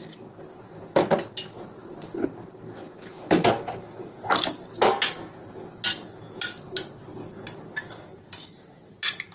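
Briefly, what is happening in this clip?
Metal spoon clinking and knocking again and again against a jar and the rim of a stainless steel pot as sour cream is scooped out and tapped off into the pot.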